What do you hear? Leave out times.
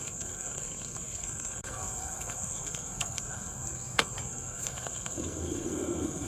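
A steady, high-pitched chorus of insects such as crickets.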